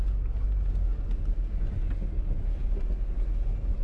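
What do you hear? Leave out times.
Mitsubishi Pajero diesel running while driving: a steady deep rumble of engine and running gear. The engine is giving irregular bursts of throttle on its own, which the occupants suspect is a fuel pump fault after something got wet.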